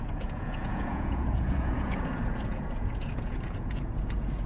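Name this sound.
traffic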